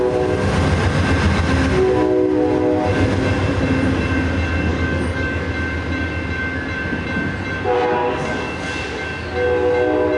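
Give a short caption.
Amtrak train led by two GE P42DC diesel locomotives blowing its Nathan K5LA air horn in several long blasts for a grade crossing, over a steady ringing crossing bell.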